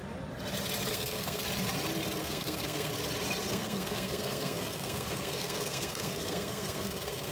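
Ice-shaving plate machine starting up about half a second in and then running steadily: its motor and blade shaving block ice into the mould make an even hiss. There is one sharp click a little past the middle.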